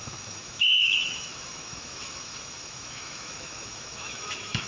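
A referee's whistle: one short, loud, steady high blast about a second in, ringing on briefly in the dome. A single sharp thud comes near the end.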